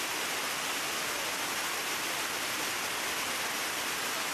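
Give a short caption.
Mountain stream rushing over a bedrock slab.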